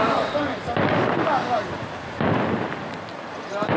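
Daytime fireworks display: four loud aerial shell bursts, roughly a second apart, each followed by a fading echo.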